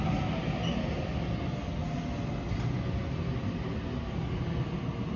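Double-deck electric suburban train rolling past the platform at low speed, a steady rumble of steel wheels on the rails.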